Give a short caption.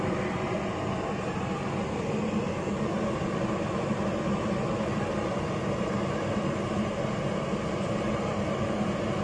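Large centrifugal exhaust blower of a kitchen fume-purification unit running steadily: an even rush of air over a low hum.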